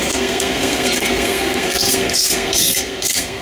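Razor blade scraping chemically softened head-gasket residue off the deck of an aluminum LS cylinder head: faint strokes at first, then about five quick, sharper scrapes in the second half.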